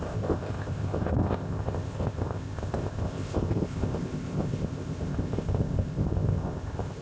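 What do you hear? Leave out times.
Outboard motor running steadily at speed while towing, a constant low drone, under heavy wind buffeting on the microphone and the rush of the churning wake.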